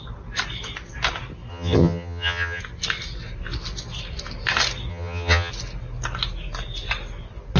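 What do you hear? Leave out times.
Plastic screw plugs (cell vent caps) on a 12 V VRLA battery being unscrewed and lifted out by a gloved hand.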